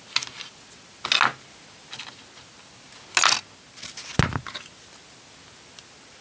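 A handful of separate sharp clicks and knocks of small metal parts being handled and set down on a workbench: pliers, steel jump rings and pieces of cut license plate. The three loudest knocks come near the middle, the last with a duller thud.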